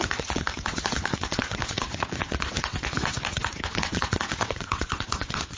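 An LOL Surprise Fuzzy Pets plastic bottle holding water and a toy pony figure, shaken hard by hand: quick rattling knocks of the figure against the plastic, several a second, mixed with water sloshing inside.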